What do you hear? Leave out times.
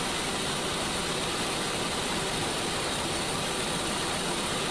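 NH90 (Hkp 14) helicopter in flight, heard inside the cockpit: a steady, loud rush of turbine and rotor noise with a constant high whine over it.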